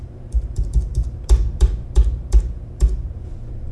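Computer keyboard: the Enter key pressed about nine times in quick, uneven succession, accepting the default answer at each prompt of a command-line setup wizard. The key presses stop about three seconds in.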